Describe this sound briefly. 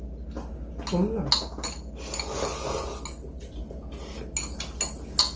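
Metal chopsticks and spoons clinking against ceramic bowls and a pot of ramyun in many short, sharp taps, with an occasional slurp of noodles.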